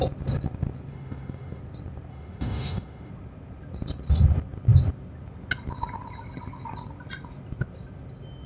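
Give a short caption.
Inside a truck cab on a winding mountain descent: a low road and engine rumble with scattered clinks and rattles of loose items in the cab.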